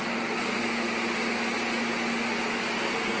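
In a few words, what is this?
laser welder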